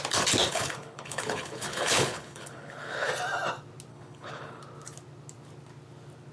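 Cardboard tubes of a fireworks cake being handled and worked loose: a few sharp knocks and rubs in the first two seconds, then a scraping rustle about three seconds in, after which it goes quiet.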